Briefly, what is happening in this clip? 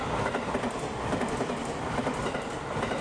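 A train running past close by.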